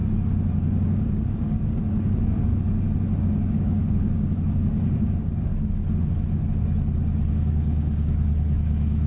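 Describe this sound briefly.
Ford 302 V8 with straight headers, heard from inside the cabin: running steadily.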